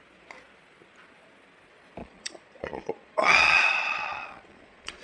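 A few short mouth clicks and smacks from eating, then a loud, breathy vocal burst of about a second that fades away, like a burp or a forceful exhale.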